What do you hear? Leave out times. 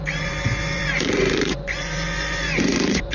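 Electric precision screwdriver set to a low torque, driving small screws into a phone's mid-frame.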